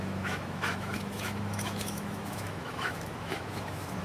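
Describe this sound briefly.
American pit bull terrier tugging and hanging on a spring-pole toy, making a low, continuous whining sound throughout. Many short sharp clicks and rustles are scattered over it.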